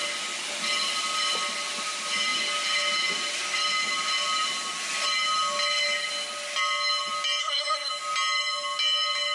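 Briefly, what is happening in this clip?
Spokane, Portland & Seattle 700, a 4-8-4 steam locomotive, rolling slowly past with steam hissing and its locomotive bell clanging away.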